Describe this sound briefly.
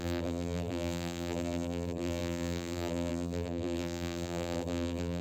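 Royal Enfield Bullet-based chopper's single-cylinder engine, heard through a handmade free-flow stainless steel exhaust.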